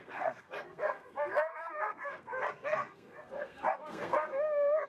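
A team of harnessed sled dogs barking and yipping, several at once, in quick overlapping short calls, with one longer whine held at a steady pitch about four seconds in.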